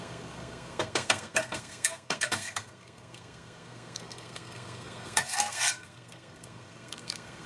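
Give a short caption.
Metal spoon clinking and scraping against a metal cooking pot while soup is stirred.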